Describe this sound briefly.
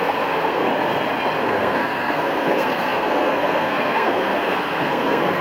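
Florida East Coast Railway intermodal freight cars loaded with truck trailers rolling past close by: a steady, loud noise of steel wheels on rail.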